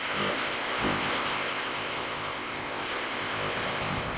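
Steady, loud roar of a strong storm wind, heard from inside a house.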